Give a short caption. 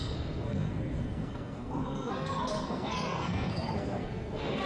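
A basketball bouncing on a hardwood gym floor during play, amid indistinct voices of players and spectators, echoing in a large gymnasium.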